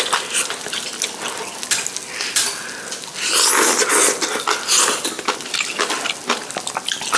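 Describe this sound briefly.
Close-miked eating sounds.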